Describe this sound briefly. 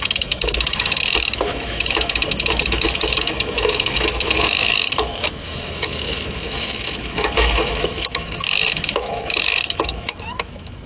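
Hand-cycle being ridden: the chain and drivetrain rattle and click over a steady low rumble of motion, with the front tyre blown out.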